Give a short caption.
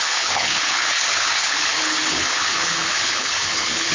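Raw potato strips sizzling in hot oil in a saucepan, a steady crackling hiss of a first, half-cooking fry for french fries.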